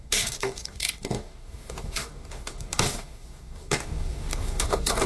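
Hands working NM electrical cable into a plastic junction box with wire strippers: irregular clicks and scraping rustles of wire and tool, busier near the end.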